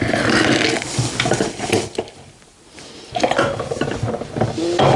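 Half a lemon squeezed in a lever-arm citrus press: faint wet squishing with juice trickling and dripping into a glass bowl. The sound breaks off for about a second in the middle, and a couple of soft clicks from the press come near the end.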